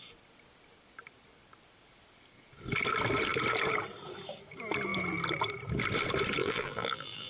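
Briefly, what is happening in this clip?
A scuba diver breathing through a regulator underwater.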